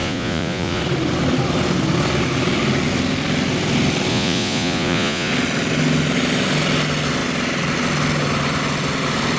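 Modified pulling tractor's engine running hard under load as it drags the weight sled, a loud steady din; the sound cuts off suddenly near the end.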